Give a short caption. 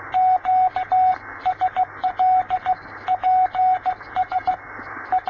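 Morse code (CW) received on a shortwave amateur radio transceiver tuned to 21.009 MHz: a clear keyed tone sends dots and dashes over steady band hiss.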